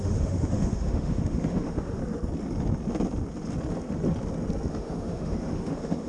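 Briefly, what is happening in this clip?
Gravity luge cart rolling fast down the track, its wheels giving a steady low rumble on the track surface.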